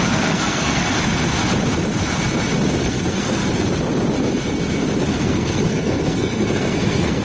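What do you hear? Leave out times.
Boeing 747-8F's four GEnx jet engines running at low power: a steady noise with a hum and a high whine.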